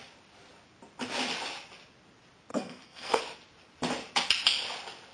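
A dog stepping in and around a low box on a tile floor, with several short bursts of scraping and rustling as its paws shift the box.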